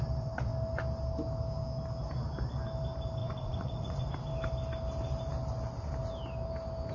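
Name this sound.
hand tapping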